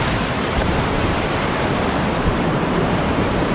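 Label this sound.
river rapids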